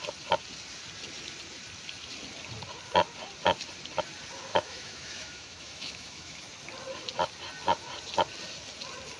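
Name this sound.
goose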